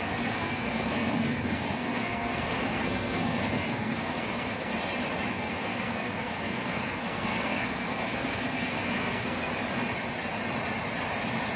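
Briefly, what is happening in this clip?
Indian Railways express train running past at speed.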